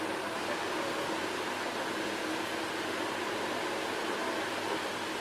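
Steady, even hiss of background room noise, like a running fan, with no distinct sounds from the beadwork.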